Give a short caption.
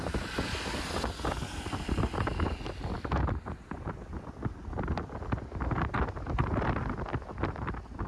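Wind buffeting the microphone over the rumble of a car moving along the road.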